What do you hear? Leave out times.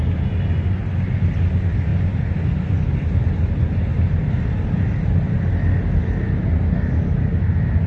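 Steady low rumble of outdoor background noise, even and unbroken throughout.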